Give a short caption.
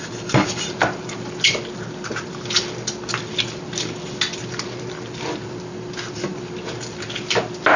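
Irregular knocks and clicks of a French billhook's steel blade against a plastic cutting board and a plate as a chicken is cut up and handled.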